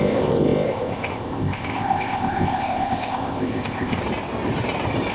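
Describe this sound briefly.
An Indian Railways express, an electric locomotive with LHB coaches, passing at speed.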